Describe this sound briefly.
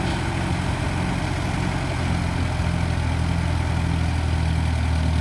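Allis-Chalmers D17 tractor engine running steadily at idle.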